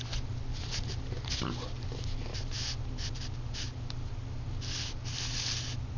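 3D-printed mini Thunderbolt tornado siren running on test: a steady low hum with scattered clicks and short hissy bursts.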